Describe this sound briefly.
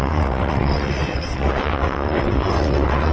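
Jet airliner engines: a broad rushing sound with a deep rumble underneath, growing steadily louder.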